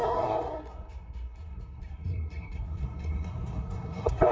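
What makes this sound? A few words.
train horn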